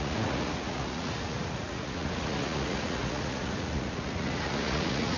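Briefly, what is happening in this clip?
Sea surf crashing on a rocky shore and surging through a channel under a rock arch, a continuous wash with several heavier surges. Wind buffets the microphone.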